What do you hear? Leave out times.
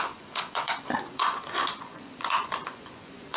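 Thin aluminium drinks-can walls crinkling in a series of irregular sharp clicks as the crimped top half of a can is pressed into the bottom half by hand.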